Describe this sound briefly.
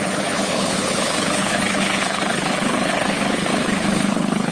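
Maryland State Police medevac helicopter lifting off and flying away overhead.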